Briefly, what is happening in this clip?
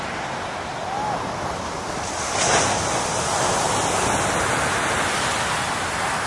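Heavy ocean surf: large waves breaking and washing in the shorebreak.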